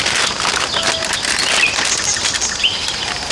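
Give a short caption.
Birds chirping in short, scattered calls over a light crackling rustle.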